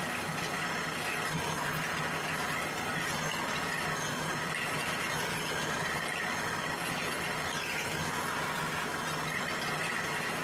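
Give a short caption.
Small jeweller's gas torch flame hissing steadily as it heats a silver piece to soldering temperature for pick soldering, with a couple of faint clicks.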